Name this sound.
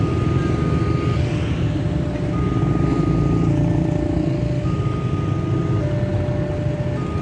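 level crossing alarm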